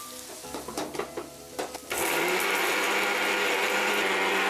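Clatter of a steel mixer-grinder jar being lidded and set in place, then an electric mixer grinder starts about one and a half seconds in and runs loudly and steadily for about three seconds, dry-grinding roasted coconut and whole spices without water. Near the end it is switched off and the motor winds down.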